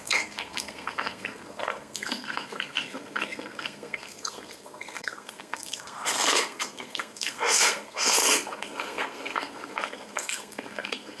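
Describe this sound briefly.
Jjapagetti black-bean noodles being slurped and chewed close to the microphone: a run of wet chewing smacks and clicks.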